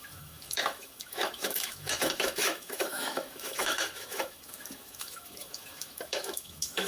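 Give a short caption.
Water dripping and running out of wet paper pulp being squeezed in a metal briquette press, with scattered knocks from handling the press.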